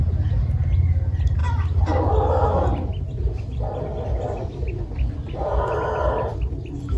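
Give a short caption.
Pekin ducklings peeping in small high chirps.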